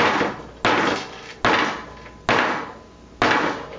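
A framing hammer striking the reinforced toe of a safety work shoe on a wooden table: five heavy blows in steady succession, a little under one a second, each a sharp knock that dies away quickly.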